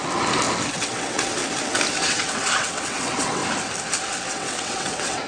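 Dry rub being shaken from a plastic shaker container over a raw beef flat on a metal sheet pan: a soft, steady patter of many small granule ticks.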